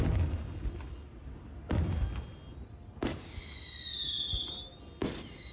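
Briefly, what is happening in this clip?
Fireworks going off in irregular bangs and crackles, some much louder than others. In the first part a car alarm, set off by the noise, beeps in short repeated high pips.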